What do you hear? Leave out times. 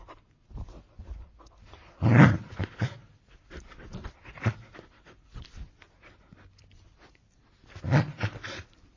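An aggressive dog snarling and growling in short, harsh bursts.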